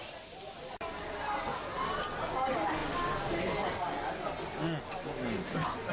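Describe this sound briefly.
Meat sizzling on a tabletop Korean barbecue grill, a steady hiss, with voices talking behind it.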